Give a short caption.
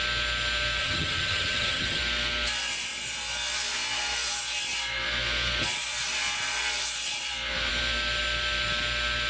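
Table saw running steadily.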